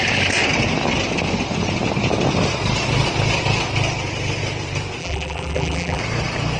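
Small engine idling steadily with a low pulsing beat. This is plausibly the engine of a tracked rice-bag carrier. A loud rushing noise in the first half-second cuts off abruptly.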